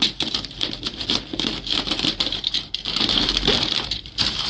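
Plastic fish-transport bag and the aluminium-foil lining of the box crinkling and rustling in irregular crackles as the bag is handled and cut open with a snap-off utility knife.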